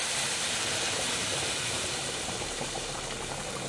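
Hot oil with fried onions and chili powder poured into a pot of boiling nihari: a loud sizzle that dies down over a couple of seconds into steady bubbling with small pops.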